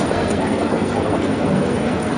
jiron Unión Lima. Perú
principal street on downtown. Very commercial place.